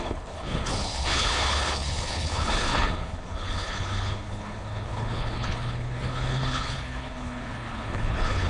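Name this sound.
ATV engine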